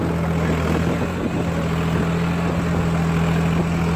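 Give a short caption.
Preet 955 tractor's diesel engine running at a steady speed while the tractor is held reared up on its rear wheels.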